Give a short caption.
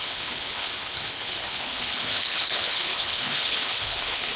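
Hot oil sizzling and crackling in a frying pan as breaded, meat-stuffed Dungan chili peppers shallow-fry.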